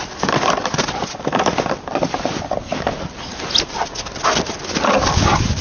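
Dog romping in crusted snow and thrashing a rag: a quick, irregular run of paw crunches and scuffs on the snow, loudest about five seconds in.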